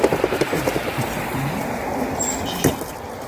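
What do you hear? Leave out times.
Footsteps crunching on a gravel driveway, irregular and getting busier as the walker comes closer.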